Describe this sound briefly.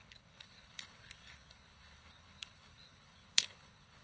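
Small fire of dry twigs and straw crackling.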